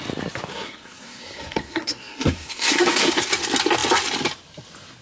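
Small hard objects clinking, knocking and rattling as they are handled, with a dense run of rapid clicks and rattles about two and a half to four seconds in.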